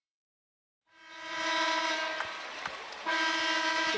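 Basketball arena horn sounding two steady blasts to signal a substitution; the second blast starts suddenly about three seconds in. Crowd noise lies underneath, and the sound cuts in from dead silence about a second in.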